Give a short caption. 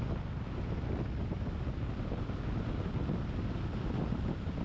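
Wind rushing over the microphone of a camera on a moving car, with steady low road and tyre rumble.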